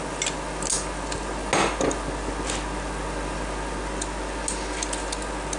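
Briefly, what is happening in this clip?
Metal clinks and clicks of a ring spanner against the cylinder base bolts and cylinders of a water-cooled Rotax engine as the bolts are undone. The clicks are scattered.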